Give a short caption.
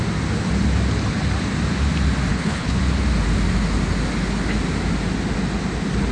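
Steady low wind rumble on the microphone, with water sounds from a kayak being paddled across a lake.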